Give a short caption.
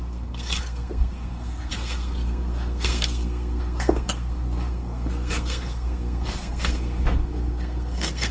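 A cleaver blade slicing and scraping the leftover eyes and skin off a peeled pineapple: a quiet series of short, irregular cuts.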